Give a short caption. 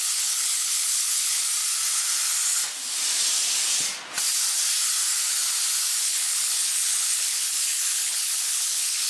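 Plasma cutter cutting through a steel frame crossmember.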